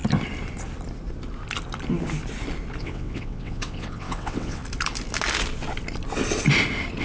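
Crisp hard taco shell being bitten and chewed close to the microphone: irregular crunches and crackles, loudest about two-thirds of the way through.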